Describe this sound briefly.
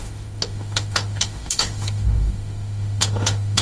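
Torque wrench ratchet clicking in irregular short runs as the oil drain plug is tightened toward 30 N·m, over a steady low hum.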